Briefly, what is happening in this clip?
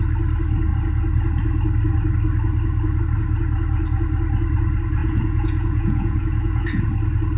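Ford F-250 pickup's exhaust heard right at the tailpipe with the engine idling: a steady, loud low rumble.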